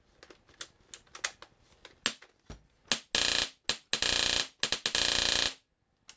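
Wolverine Airsoft Hydra HPA engine in a P90 airsoft gun firing on compressed air: a string of single semi-auto shots, then, about three seconds in, several rapid full-auto bursts.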